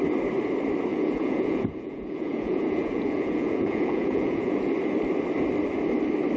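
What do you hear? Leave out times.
Whitewater rapids rushing steadily over boulders, loud and close to the water.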